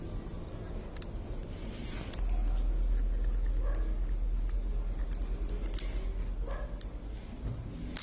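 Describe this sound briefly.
Sharp, scattered clicks and taps of a metal pry tool against a smartphone's small circuit board and plastic frame as the board is levered loose.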